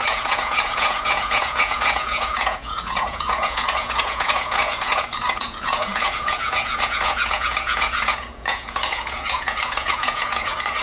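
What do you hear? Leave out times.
A utensil beating a raw egg in a bowl: fast, continuous scraping and clinking strokes against the bowl, with two brief pauses.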